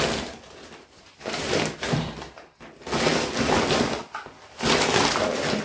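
Packaging rustling and being handled as grocery items are picked up and shown, in four bursts of about a second each.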